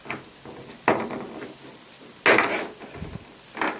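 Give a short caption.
Galah playing with small pebbles, knocking and pushing them about with its beak so that they clack together in irregular knocks, several of them loud.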